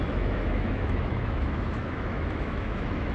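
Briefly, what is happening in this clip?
Street traffic: a steady rumble of vehicles on the road beside the sidewalk.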